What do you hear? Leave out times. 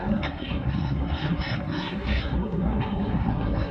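Street traffic: a heavy vehicle's engine running steadily with a low rumble.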